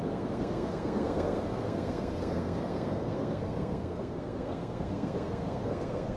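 Rough inlet water and surf churning and washing against rocks, with wind buffeting the microphone and a low steady hum of outboard and jet-ski engines underneath.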